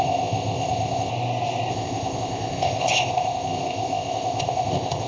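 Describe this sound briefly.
Parts of an espresso machine's brewing unit being handled: a faint click.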